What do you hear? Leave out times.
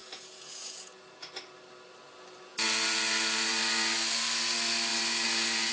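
An electric power tool's motor running at a steady pitch in several separate runs, each starting and stopping abruptly.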